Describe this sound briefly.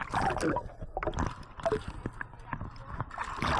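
Water sloshing and gurgling close to the microphone in irregular surges.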